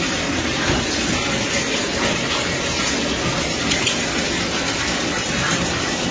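Tap running steadily into a bathtub as it fills, a constant rushing hiss. A brief sharp click about four seconds in.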